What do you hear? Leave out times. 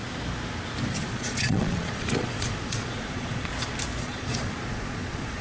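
Powder-coated pressed-steel toy-truck parts handled and set against one another: scattered metallic clinks and knocks, about eight sharp ones, with quiet gaps between.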